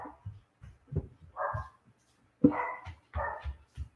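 A dog barking repeatedly: six or seven short barks spread across a few seconds.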